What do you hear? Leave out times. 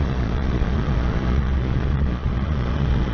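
Motorcycle riding at a steady cruising speed: a low, even engine and road rumble under wind rushing over the microphone.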